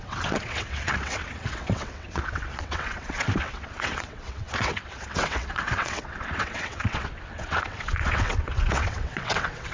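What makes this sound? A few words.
footsteps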